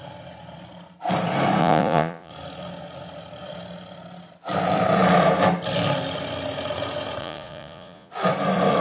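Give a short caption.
Tiger roaring over and over.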